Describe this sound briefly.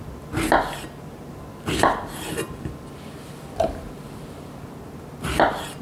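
Fresh strawberries being hulled with a small kitchen knife over a wooden cutting board: four sharp taps of knife and berries on the board, each just after a short cutting sound, with a couple of fainter clicks between.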